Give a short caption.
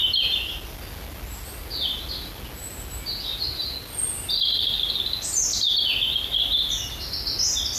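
Songbirds singing, a run of high chirps and rapid trills phrase after phrase, with short pauses between.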